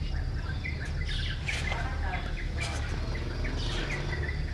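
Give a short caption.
Small birds chirping in a morning chorus: many short, quick, falling notes scattered throughout, over a steady low rumble.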